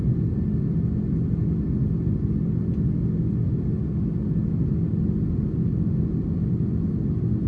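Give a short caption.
Cabin noise of an Airbus A330-300 climbing out, heard from a window seat beside the wing: the General Electric CF6-80E1 turbofans and the airflow make a steady, loud low rumble, with a few faint steady engine tones above it.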